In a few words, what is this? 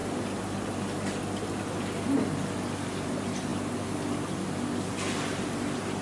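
aquarium aeration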